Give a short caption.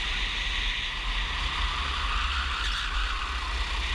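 Racing go-kart engine running hard at race pace, heard from on board the kart, its revs falling and climbing again through the corners. A steady low rumble of wind on the microphone runs underneath.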